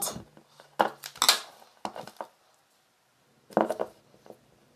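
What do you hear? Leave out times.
Short clicks, taps and rustles from hands handling a taped pack of four 18650 lithium-ion cells while a wire is soldered onto its top.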